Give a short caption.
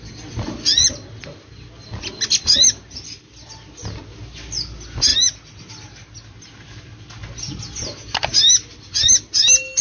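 Sogon, a small songbird, singing.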